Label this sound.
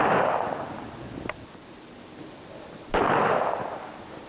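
pistol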